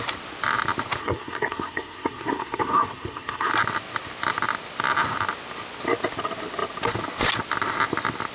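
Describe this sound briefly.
Irregular clicks, taps and rubbing from a baitcasting rod and reel being handled close to the microphone. They come in clusters with quieter gaps between.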